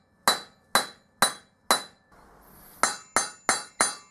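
Hammer blows on a steel rod set in the bore of a freshly cast aluminium faceplate: about ten sharp, ringing metallic strikes. Five come evenly about half a second apart, then after a short pause five come more quickly. He is trying to drive out a mandrel stuck fast in the casting.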